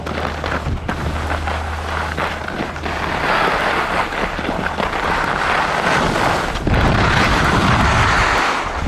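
Skis sliding and scraping over groomed piste snow at speed, a steady hiss that grows louder about three seconds in. Wind buffets the microphone with a low rumble over the last two or three seconds.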